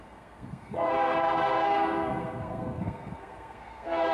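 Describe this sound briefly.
Freight locomotive's multi-chime air horn sounding for a grade crossing.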